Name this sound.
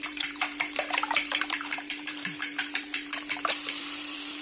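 fork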